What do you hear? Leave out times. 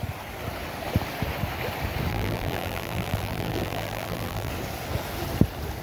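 Wind buffeting the microphone over the steady splash of a fountain's water spilling over the rim of its pool, with a few brief knocks now and then.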